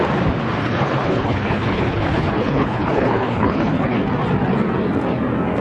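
Rocket motor of a Patriot surface-to-air missile at launch: a steady rushing noise that holds at an even level with no break.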